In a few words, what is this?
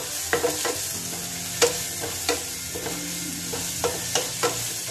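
frying onions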